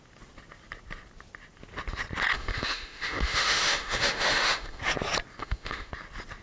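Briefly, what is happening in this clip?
Handling noise of a small action camera.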